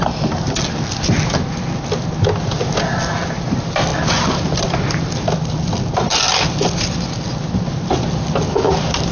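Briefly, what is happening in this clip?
Domestic electric sewing machine stitching fabric in stop-start runs.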